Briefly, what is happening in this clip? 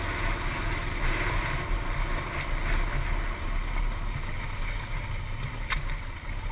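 Off-road motorcycle engine running as the bike rides a rough, rocky trail, with wind noise and a few short knocks.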